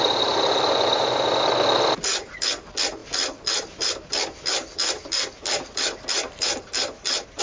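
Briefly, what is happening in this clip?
A milling machine running an end mill into a steel block, a steady cutting noise with a high whine.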